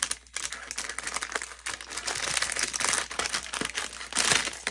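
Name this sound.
plastic bag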